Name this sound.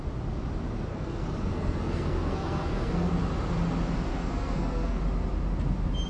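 vehicle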